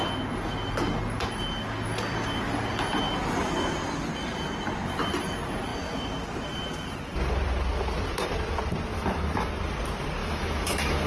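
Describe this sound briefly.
Sharp, scattered taps and knocks of dough being pressed and worked by hand and with a rolling pin on a stainless steel bench, over a steady low background rumble.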